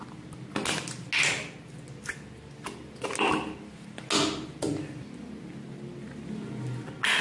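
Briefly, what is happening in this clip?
Slime being handled and pulled from small clear plastic containers: irregular sharp pops, clicks and squelches of sticky slime and plastic.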